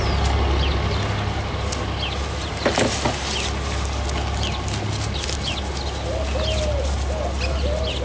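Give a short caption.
Outdoor farmyard ambience: small birds chirping on and off over a low wind rumble.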